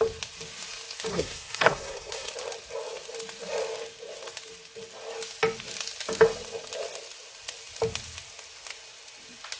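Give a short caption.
Wooden spatula scraping and stirring chopped onion and sliced garlic around a ceramic-coated frying pan, over a gentle steady sizzle of oil on low heat.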